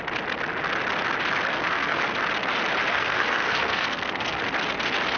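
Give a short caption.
Wind rushing over the camera microphone of a paraglider in flight, a loud, steady, unpitched roar.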